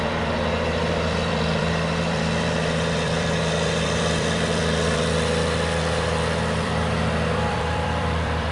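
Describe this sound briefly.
Caterpillar 330D L hydraulic excavator's six-cylinder C9 diesel running steadily as the machine is manoeuvred on its tracks.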